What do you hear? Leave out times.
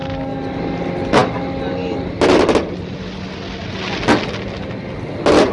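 Aerial fireworks shells bursting: about six sharp bangs.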